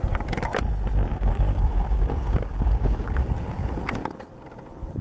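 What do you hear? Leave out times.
Wind buffeting the microphone in an uneven low rumble.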